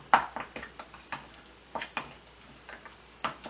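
Wooden spoon clicking against the side of a glass bowl while stirring a thick creamy dip: irregular taps, some in quick clusters, with short gaps between.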